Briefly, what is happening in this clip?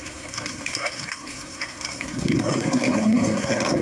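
Scuba diver breathing through a regulator underwater: a short hiss as each breath is drawn.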